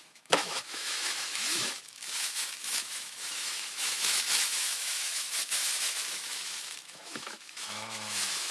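Packaging crinkling and rustling as it is handled, starting with a sharp crackle about half a second in and going on unevenly. A short low voice sound near the end.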